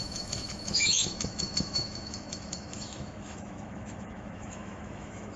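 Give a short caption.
Small dogs playing on a wooden floor: faint pattering and scuffling of paws.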